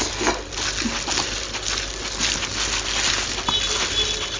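Hands in thin disposable plastic gloves mixing a dressed salad, the gloves crinkling with soft, irregular rustling and small ticks.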